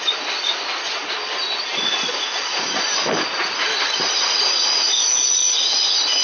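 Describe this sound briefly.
Passenger railroad cars rolling past on a curve, their wheels rumbling over the track with occasional clunks.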